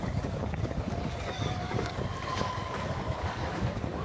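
Big Thunder Mountain Railroad's mine-train roller coaster running along its track: a steady low rumble with rapid clattering of the wheels.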